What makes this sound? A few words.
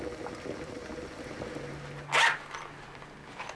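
boiling pot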